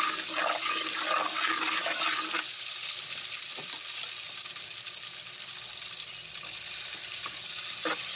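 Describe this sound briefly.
Oil sizzling steadily in an aluminium pot as chopped aromatics fry, with several spells of a utensil scraping and stirring against the pot.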